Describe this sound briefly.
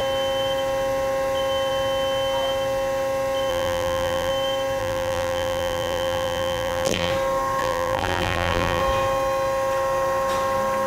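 Steady machine hum made of several level tones, from the automatic wheel-set ultrasonic testing system running.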